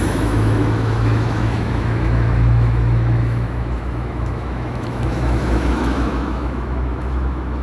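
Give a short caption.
Street traffic: motor vehicles passing with a low engine hum, louder at a few moments as cars go by, over a steady background of road noise.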